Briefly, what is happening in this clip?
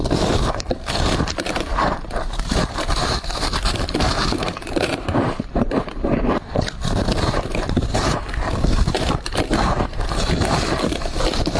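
Close-up crunching of packed freezer frost being bitten and chewed: a continuous run of crisp, crackly crunches with no pauses.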